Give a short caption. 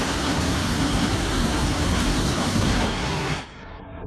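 Water of a waterfall and its creek cascading over rock ledges: a steady rushing that jumps in loudness and tone at each change of shot.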